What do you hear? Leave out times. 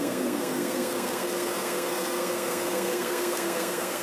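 Powermatic 15-inch thickness planer running with a steady whine.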